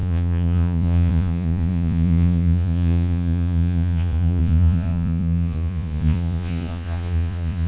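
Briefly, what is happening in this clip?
Double-decker bus engine and drivetrain heard from inside the upper deck.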